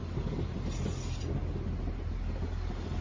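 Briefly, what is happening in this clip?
Northern Ireland Railways CAF diesel multiple unit pulling into a platform and coming to a stand, its underfloor diesel engines running with a low rumble that grows as it draws alongside.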